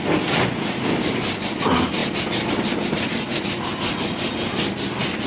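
Hands rubbing over bare skin on a patient's back: a few separate swishes, then from about a second and a half in a fast, even rubbing of about six strokes a second.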